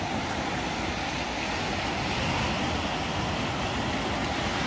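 Steady wash of sea waves breaking on a rocky shore, an even rushing noise with no distinct events.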